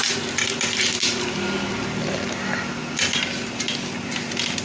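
Scattered light clinks and taps of steel utensils and plates against a metal vessel as vegetables are tipped into batter, over a steady low hum.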